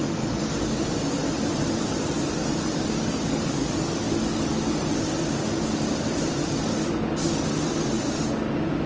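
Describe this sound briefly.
Gravity-feed paint spray gun hissing in long passes as paint goes on.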